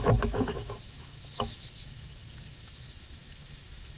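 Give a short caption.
Shot from an FX Impact .22 PCP air rifle.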